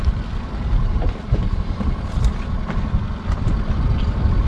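Wind rumbling on the microphone over a small boat's outboard engine idling steadily, with a few light knocks as a crab pot is handled at the rail.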